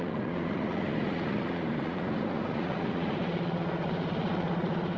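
Propeller airplane engine droning steadily in flight, with a fast pulsing beat in its tone that shifts slightly about three seconds in.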